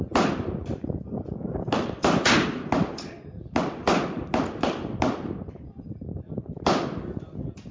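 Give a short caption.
Gunshots at a shooting range: about two dozen sharp reports, some in quick succession, among them the shots of a .45 Colt Uberti 1873 Cattleman single-action revolver.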